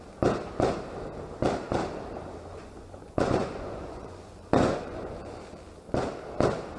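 Firecrackers going off as single sharp bangs at irregular intervals, about nine of them, some in quick pairs.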